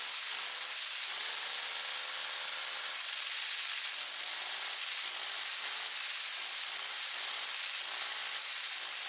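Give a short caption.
3D-printed air-powered Wankel rotary engine running on compressed air: a loud, steady hiss of air rushing through it, with a faint whirr from the spinning rotor.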